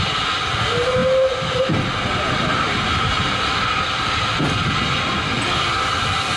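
Steady hiss of steam from a narrow-gauge steam locomotive standing with the train, with a brief squeal about half a second in.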